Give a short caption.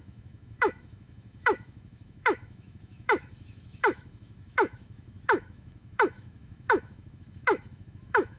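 Recorded 'ayam tembaga' bird lure call played through a bird-trapping amplifier and loudspeaker.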